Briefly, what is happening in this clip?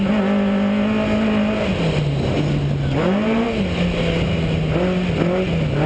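Race car's engine heard from on board while it laps a dirt track.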